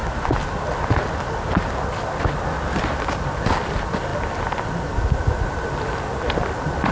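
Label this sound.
footsteps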